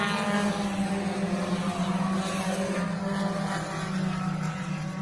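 Engines of several compact dirt-track race cars, the #72 Ford Focus among them, running hard as the field goes past: a steady engine drone whose pitches rise and fall as the cars pass.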